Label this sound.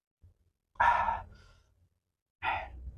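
human breath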